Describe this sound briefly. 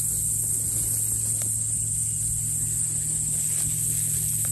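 Steady high insect chorus over a sunny grass pasture.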